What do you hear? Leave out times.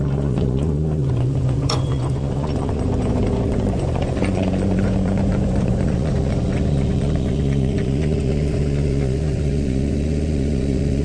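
Diesel engine of a small tracked excavator running steadily, its speed shifting up and down a few times.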